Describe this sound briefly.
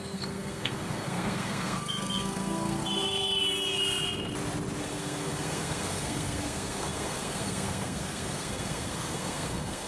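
Road and vehicle traffic noise.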